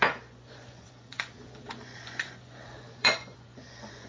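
Sharp clicks and knocks of kitchen containers being handled and set down on a marble countertop, five in all, the loudest just after the start and about three seconds in. Among them is a plastic bottle cap being put down on the counter.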